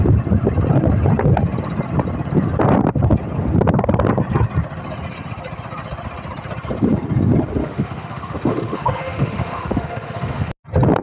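Wind buffeting the microphone in uneven gusts, strongest low down. The sound drops out for an instant near the end.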